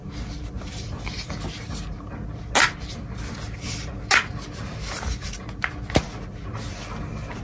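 Sennheiser HD 400S headphones being handled and their adjustable headband worked: quiet rubbing, with two sharp clicks about a second and a half apart near the middle, then two fainter clicks.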